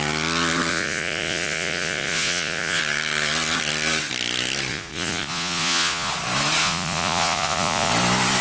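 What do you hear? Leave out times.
Enduro dirt bikes riding past one after another, their engines revving up and down in pitch through the gears.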